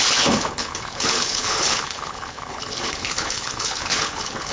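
Wrapping paper rustling and tearing as a present is unwrapped: two short bursts in the first two seconds, the first the louder, then only a steady hiss.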